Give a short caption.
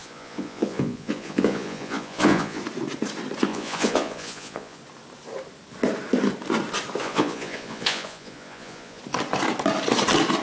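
Cardboard box and paper packing being handled.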